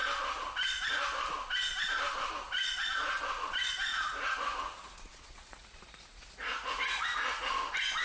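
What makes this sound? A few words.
animal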